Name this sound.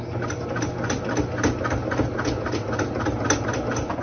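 sewing machine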